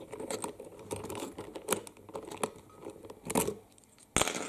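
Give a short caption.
Homemade push-button combination lock on a safe built from aluminium drink cans, its buttons pressed by hand one after another in a run of small clicks and knocks.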